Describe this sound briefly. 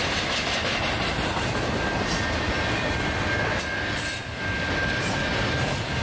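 Double-stack intermodal freight cars rolling past, the wheels clicking over the rail joints.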